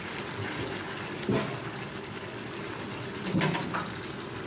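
A spatula stirring a thick chicken curry in a frying pan, the wet sauce squelching, with two knocks about two seconds apart.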